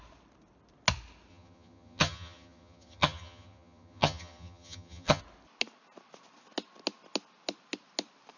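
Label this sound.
axe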